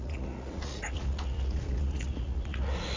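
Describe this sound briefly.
Close-up chewing of mouthfuls of rice and pork curry eaten by hand, with scattered wet mouth clicks and smacks.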